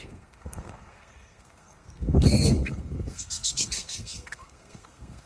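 Small parrots (sun conures and budgerigars) chirping and calling, with a loud harsh screech about two and a half seconds in, followed by a brief burst of high chattering.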